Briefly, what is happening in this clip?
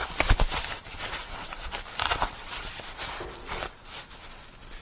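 A zipper pulled in several short strokes.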